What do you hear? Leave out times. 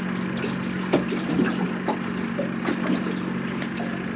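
Small waves lapping and slapping against a boat's hull, with louder splashes now and then, over a steady low hum.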